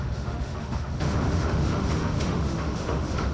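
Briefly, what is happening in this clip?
Workshop machinery running.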